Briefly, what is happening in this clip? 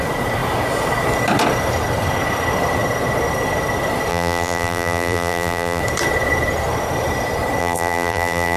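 Plastic cell cover on a Duracell lead-acid car battery being pried off with a flathead screwdriver.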